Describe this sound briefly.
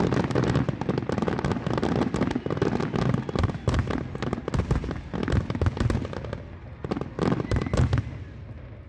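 Fireworks finale barrage: many aerial shells bursting and crackling at once, a near-continuous run of overlapping bangs.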